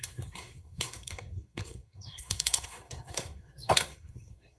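Clicks, light knocks and rattles of the parts of a black plastic project-box enclosure being handled and fitted together by hand. A sharper, louder click comes near the end.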